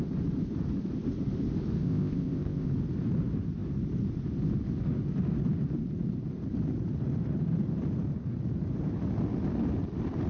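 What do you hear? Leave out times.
Strong wind buffeting the microphone: a steady, loud low rumble that rises and falls.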